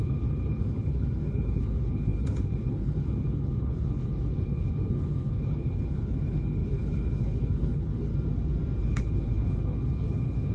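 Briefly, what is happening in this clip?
Cabin noise of an Embraer E195 on final approach: a steady rumble of airflow and the CF34 turbofan engines with a thin, steady whine.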